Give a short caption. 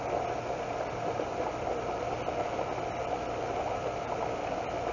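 Covered pot of basmati rice and water boiling steadily on a gas burner, a continuous bubbling noise under the glass lid while the water cooks down into the rice.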